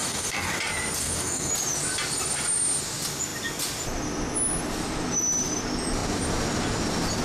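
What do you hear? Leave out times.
Factory production-line noise from roller conveyors carrying coated aluminium frying pans: a steady machine hiss and hum, with scattered metallic clicks and knocks and brief high squeaks.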